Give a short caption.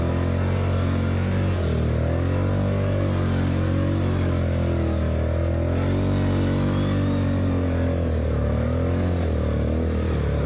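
Single-cylinder ATV engine running under the rider, its pitch rising and falling as the throttle is worked through mud.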